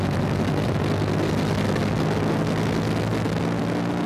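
KTM 1290 Super Duke R's 1301 cc V-twin engine pulling at speed on track, heard from an onboard camera with wind rushing over the microphone. The engine note holds steady, then fades away near the end.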